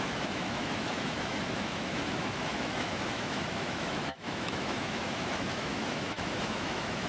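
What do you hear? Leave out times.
Rushing white water of a stream cascading over rocks.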